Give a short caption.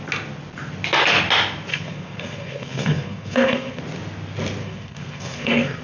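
Scattered clicks and knocks of hard plastic being handled as the pump head of a small hand-pump pressure sprayer is unscrewed from its bottle.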